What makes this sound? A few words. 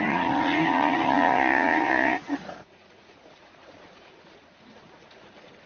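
animal call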